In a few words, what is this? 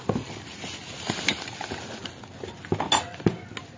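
packaging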